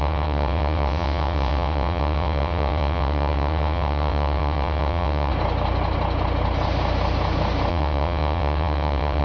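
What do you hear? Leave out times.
Caterpillar C13 inline-six diesel engine running steadily at one speed.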